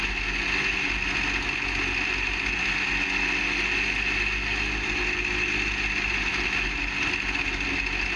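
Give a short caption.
Half-scale dirt late model race car's small engine running under racing load, heard from a camera mounted on the car's roof. It is steady and loud, its pitch wavering slightly through the turns, with low wind rumble on the microphone.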